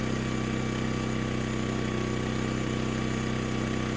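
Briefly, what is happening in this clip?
Small electric motor on a toy tractor running steadily, driving a miniature paddy thresher through rubber belts.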